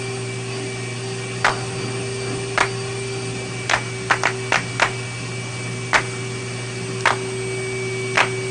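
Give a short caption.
Vacuum cleaner running steadily on a car's interior through a long hose, a constant motor hum with a whine.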